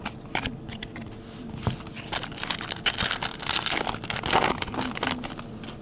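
Foil trading-card pack wrapper being opened and crumpled by hand. A few faint taps come first; the crinkling starts about one and a half seconds in, is loudest about four seconds in, and dies away shortly after.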